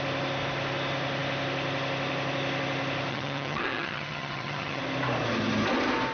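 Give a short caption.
Old crawler excavator's engine idling steadily at low revs.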